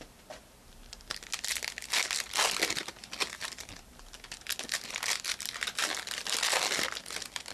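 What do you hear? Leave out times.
Plastic trading-card pack wrappers crinkling and tearing as packs are ripped open and the cards handled.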